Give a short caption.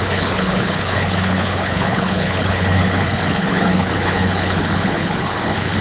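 Kubota DC-70 combine harvester running steadily while harvesting.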